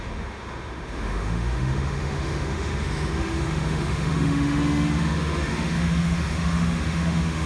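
Class 168 Turbostar diesel multiple unit's underfloor diesel engines opening up about a second in, then a steady low engine note building as the train moves off.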